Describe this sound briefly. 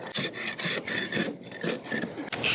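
A scraper blade rasps in quick repeated strokes over a rusted sheet-metal duct seam, stripping off loose old coating.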